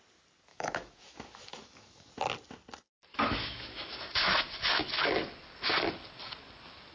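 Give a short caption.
Irregular rubbing and handling noises as a soapy sponge is worked over an inflatable paddleboard's valve and a finger handles the plastic valve cap, in a soap-water leak check of the valve.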